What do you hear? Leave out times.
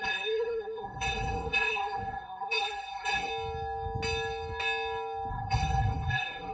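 A small 50 kg soul bell (about 42 cm across, note a2), cast by Miklós Gombos, rung by hand-pulled rope in the cemetery chapel's turret.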